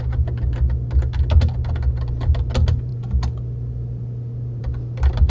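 Typing on a computer keyboard: a quick run of keystrokes for about four seconds, a short pause, then a few more keys struck near the end. A steady low hum runs underneath.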